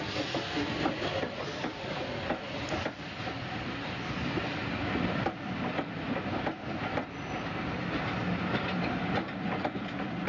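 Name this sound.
steam locomotive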